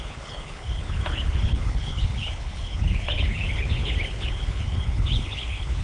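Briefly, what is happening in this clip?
Outdoor insects chirping in a steady, evenly pulsing high trill.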